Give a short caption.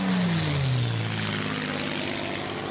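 Rolls-Royce Merlin V12 engines of a group of Supermarine Spitfires flying low overhead one after another. A steady distant drone builds.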